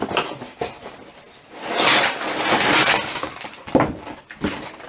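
A cardboard toy-set box being opened and handled, with plastic bags of building bricks rustling and rattling as they come out onto the table. It is a run of irregular scrapes and rustles, loudest about two to three seconds in.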